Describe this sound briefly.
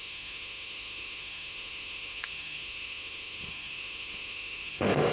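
Insects chirring steadily in the night.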